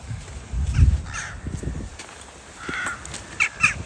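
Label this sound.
crow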